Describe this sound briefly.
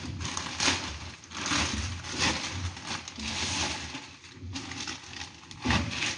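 Plastic packaging crinkling and rustling in irregular bursts as a backpack is pulled out of a poly mailer and its clear plastic bag and handled.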